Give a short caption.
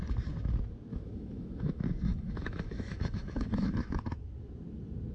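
Handling noise from a phone camera being moved around inside a pickup truck cab.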